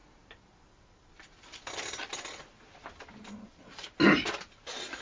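A mug being handled and set down on a hard surface: rustling and handling noise, then a sharp knock just after four seconds in.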